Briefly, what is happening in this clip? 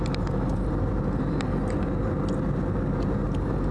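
Jet airliner cabin noise in flight: a loud, steady rumble of engines and airflow, with a steady hum running through it.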